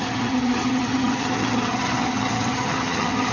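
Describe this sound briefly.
John Deere 7950 ProDrive self-propelled forage harvester chopping crop: its engine and cutterhead run with a steady loud drone and a constant low hum.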